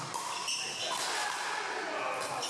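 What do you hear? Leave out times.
Pickleball paddles hitting a plastic ball again and again at an irregular pace during rallies, in a large gym hall, over the chatter of players' voices.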